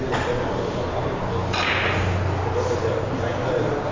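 Carom billiard balls clacking on a three-cushion table: one sharp clack about two seconds in, with a fainter click early on.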